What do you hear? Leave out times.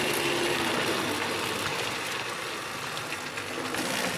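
HO-scale model trains running on the track.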